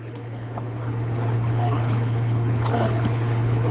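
A steady low hum, with a few faint clicks and rustles of plastic-wrapped plastic cups being handled on a counter.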